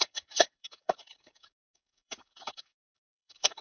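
Garden spade being driven into soil and through plant roots, giving a series of short, faint crunches and scrapes in several separate groups.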